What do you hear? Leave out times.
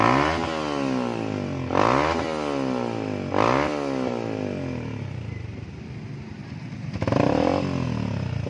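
Yamaha MX King 150's single-cylinder four-stroke engine revved through its stock muffler, which has been gutted and packed with white glasswool for a louder racing note.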